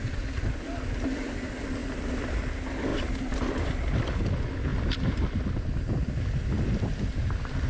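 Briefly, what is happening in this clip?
Wind rushing over the camera microphone while a mountain bike rolls fast down a dirt trail, with tyre noise and scattered rattles and clicks from the bike, and a steady low hum underneath.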